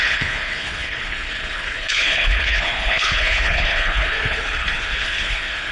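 Ice hockey play in an arena: skates scraping on the ice, with sharp cracks of sticks and puck. The loudest crack comes about two seconds in and another about a second later. A short high steady tone sounds near the end.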